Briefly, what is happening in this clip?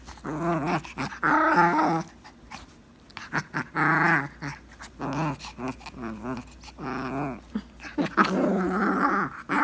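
A small Chinese crested dog play-growling in many short bursts, over and over, while play-biting at a person's hand.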